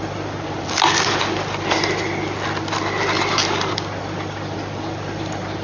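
Wooden stick scraping and tapping inside a paper cup of resin: a sharp click just over half a second in, then softer scrapes and taps.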